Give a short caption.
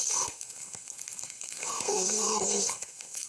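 Small long-haired terrier gnawing a chew bone at close range: teeth clicking and crunching on it.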